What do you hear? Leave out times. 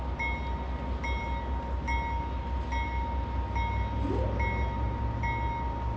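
A GE AC44-9CW diesel-electric locomotive, with its 16-cylinder engine, leads a doublestack container freight slowly past. The low engine rumble grows louder as it approaches.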